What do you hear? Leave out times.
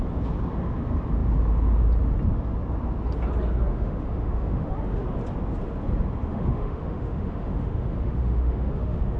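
Wind buffeting a GoPro action camera's microphone on a moving bicycle, a steady low rumble over city street and traffic noise.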